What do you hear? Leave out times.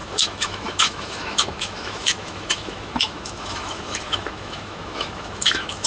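Close-up eating sounds from crispy fried chicken eaten by hand: chewing and soft mouth sounds with scattered short, sharp crackles and clicks at an irregular pace.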